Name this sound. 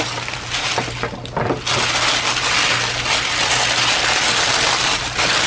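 tissue paper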